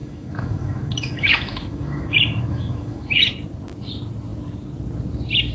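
Lovebirds giving short high chirps, about five scattered calls, over a steady low background rumble.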